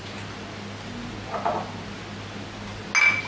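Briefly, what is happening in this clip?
Sharp metallic clinks of kitchen utensils knocking on steel, with a short ring after each.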